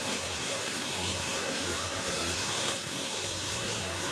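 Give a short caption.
Electric hand mixer running steadily, its beaters whipping a thick cream cheese and pudding mixture in a bowl, with a steady high whine from the motor.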